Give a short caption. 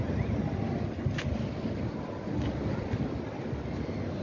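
Wind buffeting the microphone over the steady wash of sea surf around the pier, with a few faint clicks.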